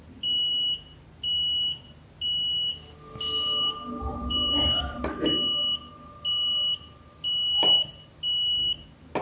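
IN-12 nixie clock's alarm beeper going off at the set time: short, high-pitched beeps about once a second, nine in all, with a few sharp clicks in the second half.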